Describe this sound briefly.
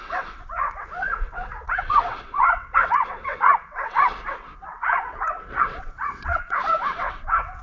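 Hunting dogs baying and yelping without a break, many quick overlapping calls.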